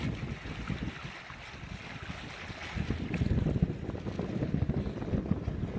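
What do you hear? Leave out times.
Water rushing and splashing along the hull of a sailboat under way.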